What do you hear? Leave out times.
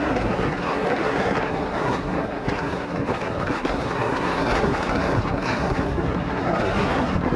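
Strong hurricane wind blowing hard across the microphone, loud and steady, over the wash of heavy surf.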